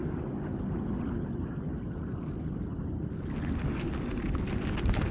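Low, steady underwater rumble, joined about three and a half seconds in by a crackling hiss with small clicks that grows toward the end.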